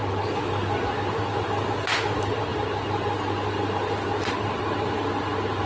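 Metal barrel bolt on a door being slid by hand, giving two sharp clicks about two seconds apart, the first louder, over a steady hum.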